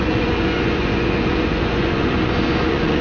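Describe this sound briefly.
Heavy diesel engines of a Volvo crawler excavator and a Komatsu articulated dump truck running steadily.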